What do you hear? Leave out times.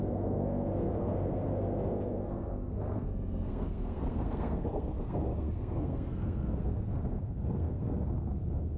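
Motorcycle engine running under way on a winding road, with wind rumbling on the microphone.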